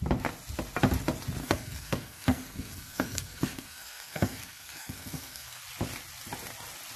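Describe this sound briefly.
Clam meat frying in a nonstick pan with freshly added oil, sizzling, while a wooden spatula stirs it with many short knocks and scrapes against the pan.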